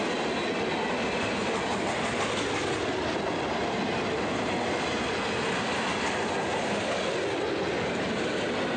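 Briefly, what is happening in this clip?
Freight train passing close by: a steady loud rolling rumble of tank cars and boxcars, with wheels clicking over rail joints.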